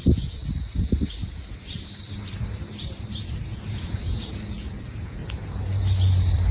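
Outdoor ambience with a steady high-pitched insect drone. A few low knocks come in the first second or so, and a low rumble builds near the end.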